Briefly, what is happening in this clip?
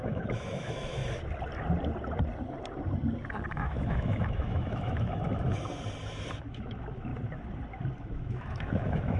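A diver breathing through a scuba regulator underwater.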